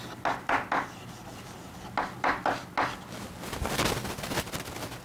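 Chalk writing on a chalkboard: two quick runs of sharp taps as letters are struck on, then a longer scratchy rub of chalk about three and a half seconds in.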